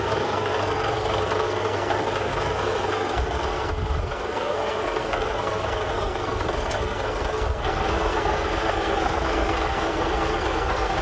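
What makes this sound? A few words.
heavy equipment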